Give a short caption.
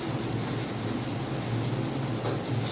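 Colored pencil shading on paper: soft, continuous scratching from the pencil lead.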